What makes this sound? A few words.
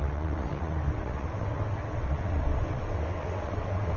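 background rumble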